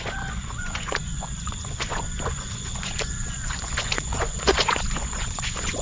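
Footsteps swishing and splashing through wet grass and shallow water along a paddy path, a stroke every fraction of a second. A few short, high arched animal calls sound in the first half, over a steady high insect drone.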